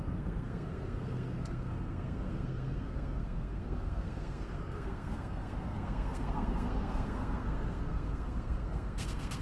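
Wagyu gacha vending machine dispensing its purchase: a steady low rumble, then a few sharp clicks near the end as the wrapped package arrives in the pickup bay.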